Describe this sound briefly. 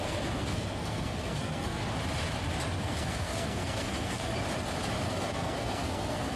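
Freight train of autorack cars rolling past on steel rails: a steady heavy rumble of wheels, with runs of clicks as the wheels cross the rail joints.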